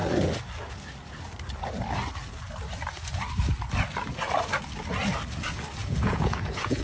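Two dogs in rough play, one a Cane Corso, giving short vocal noises now and then.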